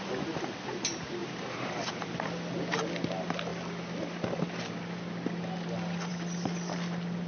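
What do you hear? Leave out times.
Footsteps going down stone steps: irregular scuffs and taps, with a faint steady low hum underneath.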